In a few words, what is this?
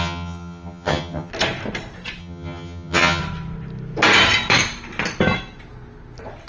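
metal clinks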